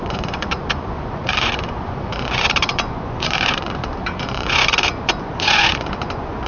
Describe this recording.
Incoming swells moving a steel ladder, it's brackets squeaking against a damp wood pylon, which has been slowly coming loose over the years. Sony PCM-MD50